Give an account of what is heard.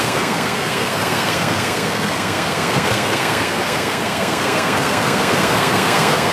Soundscapes > Nature
Ambiance Ocean Ponta do Arnel Loop Stereo 01
Ocean - Close/Medium Recording - Loop Recorded at Ponta do Arnel, Sao Miguel. Gear: Sony PCM D100.
ambience, azores, coast, coastal, environmental, fieldrecording, foam, lighthouse, loop, marine, natural, nature, ocean, pontadoarnel, portugal, relaxation, saomiguel, sea, seaside, shoreline, soundscape, stereo, surf, water, waves, wind